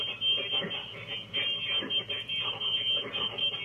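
Ham radio receive audio played through the computer's speaker: an indistinct voice coming over a narrow, thin, telephone-like channel, rising and falling in syllable-like surges.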